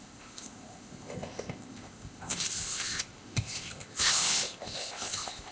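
Bubble milk tea slurped through a wide straw, with two loud rushing slurps about two and a half and four and a half seconds in, the second the loudest, and small wet clicks of chewing tapioca pearls between them.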